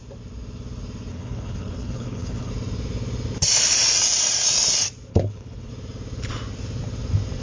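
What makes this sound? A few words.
dry ice blaster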